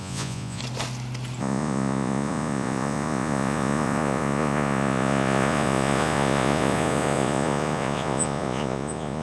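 Compact tractor engine running steadily, a low even drone that gets a little louder mid-way and eases off near the end.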